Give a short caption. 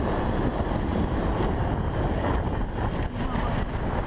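Golf cart driving along a paved cart path: a steady rumble of the cart and its tyres on the pavement.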